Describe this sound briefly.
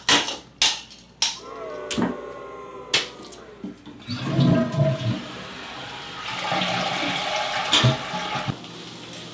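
Clicks and crackles of a toilet-paper roll being handled.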